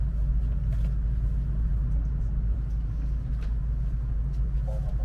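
Steady low rumble inside a Shinkansen N700S passenger car, with a few faint clicks.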